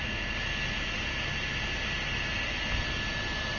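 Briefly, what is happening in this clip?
Helicopter engine and rotor running steadily, heard from inside the cabin, with a steady high whine over a low hum.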